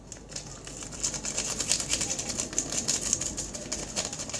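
A paper sachet of baking powder being torn open and crinkled in the hands: a rapid, crackling rustle that starts about half a second in.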